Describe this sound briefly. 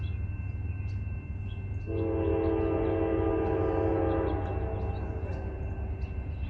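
Air horn of an approaching Norfolk Southern freight train's lead diesel locomotive, still out of sight.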